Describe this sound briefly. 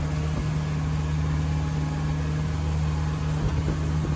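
Motorboat engine running steadily at speed while towing an inflatable tube, its drone holding an even pitch, over the rushing hiss of the wake.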